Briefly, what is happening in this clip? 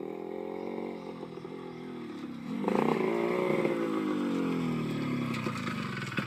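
Suzuki Shogun two-stroke motorcycle approaching and growing louder, its engine note rising and falling with the throttle.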